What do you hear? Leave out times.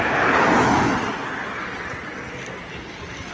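A road vehicle passing close by.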